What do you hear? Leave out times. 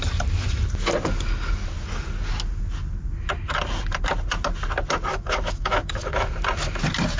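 Irregular metallic clicks, knocks and scrapes of hand tools and fittings being worked around a car battery in its tray.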